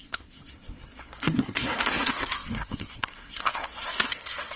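Shallow pond water splashing and sloshing, fairly quiet at first and then loud and continuous from about one and a half seconds in, with many small splashes.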